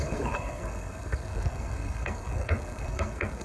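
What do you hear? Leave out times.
RAM mount parts being handled and pressed together on a motorcycle handlebar.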